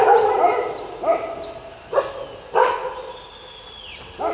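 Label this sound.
animal calls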